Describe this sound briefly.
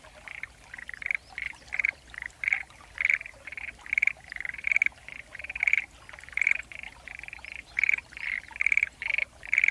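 Frogs calling from a flooded rice paddy, which the recordist takes most likely for Japanese black-spotted pond frogs, perhaps mixed with other species.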